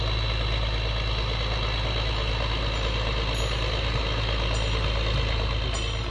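A large engine running steadily, a deep even hum with no change in speed.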